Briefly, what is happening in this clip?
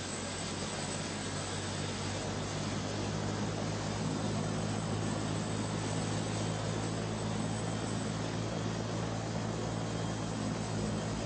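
Police helicopter in flight: a steady rotor beat over a continuous engine noise with a high, steady turbine whine.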